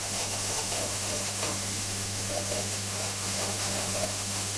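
Diced courgettes sizzling steadily in a hot frying pan as they are cooked by deglazing with a little white stock, kept hot enough to crackle the whole time, over a steady low hum.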